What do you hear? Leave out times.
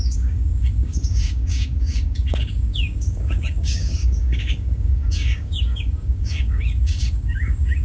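Small birds chirping and twittering: many short, quick calls, some sweeping up or down in pitch, over a steady low rumble.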